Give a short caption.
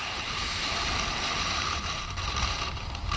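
Freefall wind rushing over a skydiver's camera microphone: loud and steady with a deep buffeting rumble, jumping up in level just as the jumper leaves the aircraft door.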